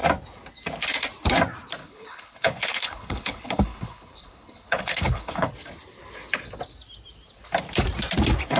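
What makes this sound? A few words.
ratchet wrench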